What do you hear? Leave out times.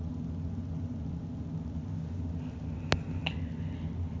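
A steady low background hum.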